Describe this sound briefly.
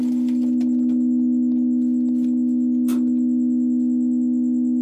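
Two steady sine-wave test tones close together in pitch, from a two-frequency tone generator playing through the mixing board and a speaker.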